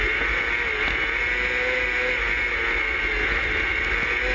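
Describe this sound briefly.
Engine of a non-wing micro sprint car, heard onboard while racing.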